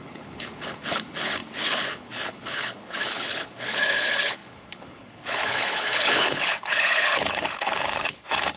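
A cordless drill motor whining in quick short trigger pulses, about three a second, then in three longer runs of a second or more each.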